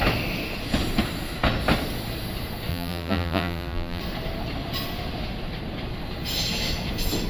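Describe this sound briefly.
Local electric train running past and away, its wheels clacking repeatedly over rail joints and points.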